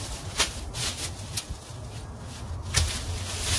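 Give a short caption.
Leaves and branches of an overgrown shrub rustling and snapping as it is cut back by hand, with many sharp, irregular clicks.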